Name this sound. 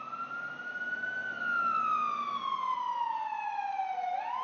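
siren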